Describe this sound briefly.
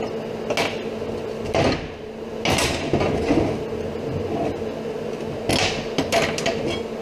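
A steady machine hum with two low tones throughout.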